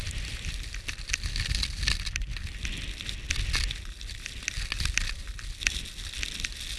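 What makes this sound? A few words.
wind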